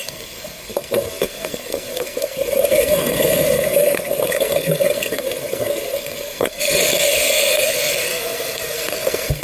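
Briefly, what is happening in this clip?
A scuba diver breathing through a regulator, recorded underwater.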